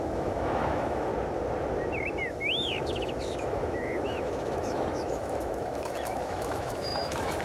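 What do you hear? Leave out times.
Outdoor nature ambience: a steady low rush like wind, with small birds chirping in short scattered calls.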